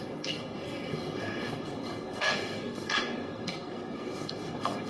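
Knife and fork cutting corned beef on a dinner plate: a few sharp clinks and scrapes of the cutlery against the plate, the loudest about two and a half seconds in.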